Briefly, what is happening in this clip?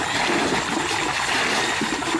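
Muddy water splashing and sloshing as a plastic bucket is dipped into a shallow paddy pool and its water thrown out, over and over, bailing the pool.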